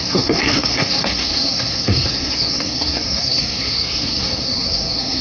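Steady, high insect chorus of crickets trilling in the field, with a few short knocks and rustles about half a second in and one more about two seconds in.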